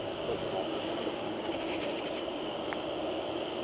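Steady hiss of steam escaping from a live-steam model Ivatt 2-6-2 tank locomotive standing in steam, with a few faint clicks around the middle.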